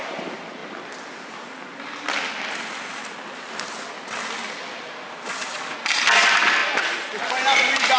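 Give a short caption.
Hockey shooting drill: repeated sharp knocks and thuds of sticks and pucks, with pucks hitting goalie pads, the boards and the net, and skate blades scraping the ice.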